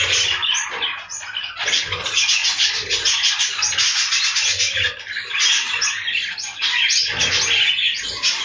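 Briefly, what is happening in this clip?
A flock of budgerigars chattering and squawking continuously, many birds calling at once in a dense, unbroken stream of quick calls.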